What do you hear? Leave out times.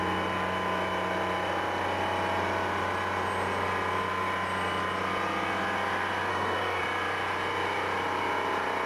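Rough-terrain crane's diesel engine running steadily.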